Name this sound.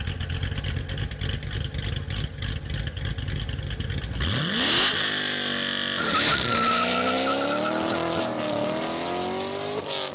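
car engine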